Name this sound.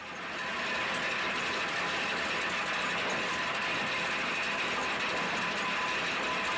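anchor chain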